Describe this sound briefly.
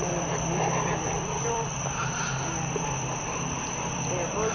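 Night insects calling in one continuous high-pitched tone, with faint, indistinct voices murmuring underneath.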